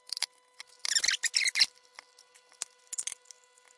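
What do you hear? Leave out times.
Handling noise from a hard plastic multimeter case and small hand tools on a workbench: scattered clicks and knocks.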